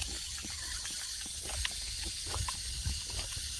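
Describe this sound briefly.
Garden hose spray nozzle hissing steadily while a yellow Labrador retriever bites and laps at the stream, making irregular wet snaps and splashes.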